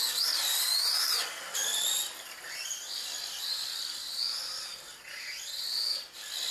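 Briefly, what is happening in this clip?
LC Racing short course RC truck's Racerstar 2845 5900kv brushless motor and drivetrain whining at high pitch, sliding up and down and surging again and again as the truck speeds up and slows.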